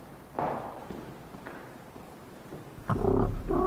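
Mostly near silence with a faint rustle, then near the end a man's low, short voiced sound in two parts, picked up close to the lectern microphone, with a low hum under it.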